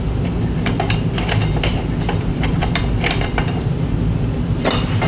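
Light, irregular metallic clicks and ticks as a steel TV wall-mount bracket, an M6 screw and a ratchet with socket are handled while the screw is started by hand into the TV's mounting hole. Two sharper clacks come near the end.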